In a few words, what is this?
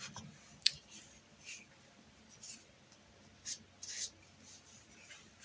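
paintbrush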